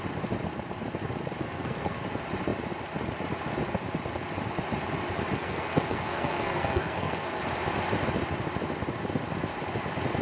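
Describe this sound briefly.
Mitsubishi Lancer's four-cylinder gasoline engine idling steadily, with the electric auxiliary radiator fan running alongside it.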